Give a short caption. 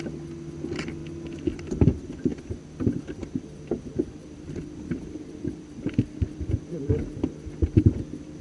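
Steady electric hum of a bass boat's bow-mounted trolling motor, with irregular knocks and thumps against the boat's hull and deck.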